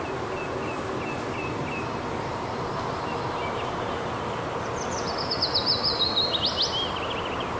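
A songbird sings one quick phrase of repeated trilled notes that steps down in pitch, about five seconds in, after a few faint high chirps earlier on. Underneath is a steady, faint background noise.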